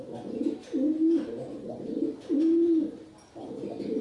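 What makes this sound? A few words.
pigeon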